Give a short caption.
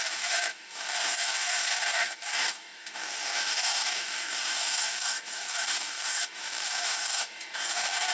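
Turning gouge cutting the outside of a spinning red cedar blank on a wood lathe, shaping it from a cylinder toward a vase: a steady hissing scrape of the cut, broken by many brief gaps between passes.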